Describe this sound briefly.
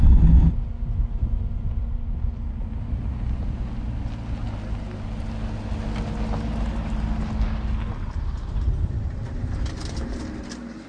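Mercedes-Maybach G 650 Landaulet's twin-turbo V12 running as the truck drives over a dirt track, with tyre noise.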